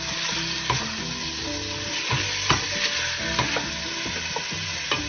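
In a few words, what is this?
sautéing food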